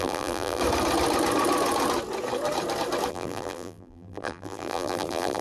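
Electric sewing machine stitching a quilt binding: a fast, steady needle rattle that eases off after about two seconds and stops about four seconds in, with a couple of clicks, then starts stitching again more quietly.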